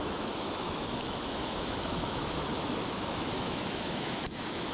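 Steady rush of ocean surf and wind, with a single sharp click about four and a half seconds in.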